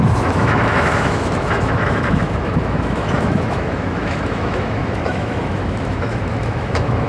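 Marina ambience around moored boats: a steady wash of wind and harbour noise, with a few faint knocks.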